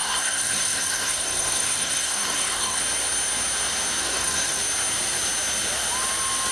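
Jet dragster's turbine engine running steadily at the start line: a loud, even roar with a high, steady whine on top.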